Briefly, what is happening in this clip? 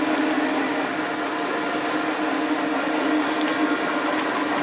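Steady hum of machinery in a curry roux factory, with a sound of moving liquid.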